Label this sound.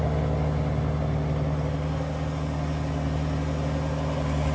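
tractor engine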